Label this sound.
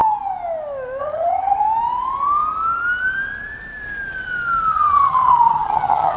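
siren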